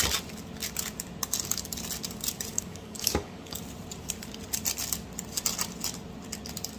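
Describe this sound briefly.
Thin clear plastic bags crinkling and rustling as small bars are slipped into them one by one, with a few soft knocks on the counter.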